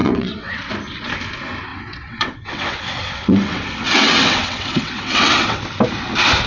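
Grain being scooped out of a woven plastic sack with a metal tin: the sack rustling and the grain pouring with a hiss in several short bursts, the loudest about halfway through, with a few sharp knocks of the tin.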